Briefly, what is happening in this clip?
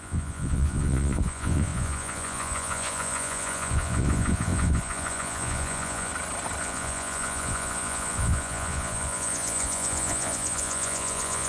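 Volkswagen 1.4 16V (AXP) petrol four-cylinder engine idling steadily.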